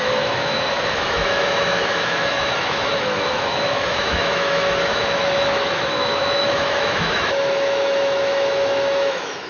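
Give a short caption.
Bissell CrossWave wet-dry vacuum mop running steadily on a rug, a really loud motor with a constant high whine over its rushing noise.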